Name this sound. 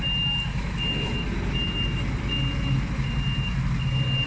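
reversing alarm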